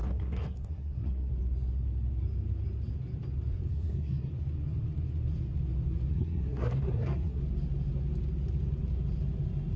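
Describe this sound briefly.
Car interior noise while driving on a wet road: a steady low rumble.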